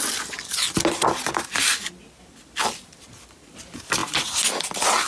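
Paperback picture book being handled: its cover and pages rustle and flap as it is turned over and opened, with a few short sharp taps and a quiet gap about halfway through.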